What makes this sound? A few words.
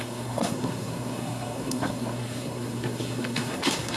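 paper tearing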